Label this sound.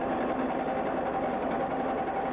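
starter motor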